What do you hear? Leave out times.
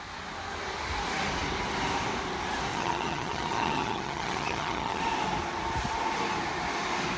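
Electric multiple-unit passenger train running along the platform.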